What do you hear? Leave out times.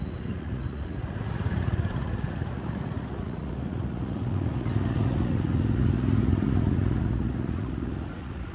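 Street traffic with engines running.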